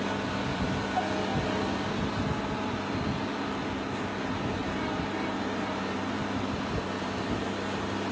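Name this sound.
motor grader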